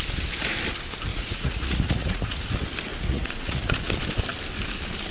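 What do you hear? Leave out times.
Mountain bike descending a rocky dirt trail: tyres rumbling over gravel and the bike rattling over bumps, with wind buffeting the microphone in uneven surges.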